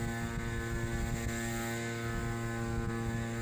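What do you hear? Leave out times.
Small engine of a crop sprayer running at a steady speed, a constant pitched hum.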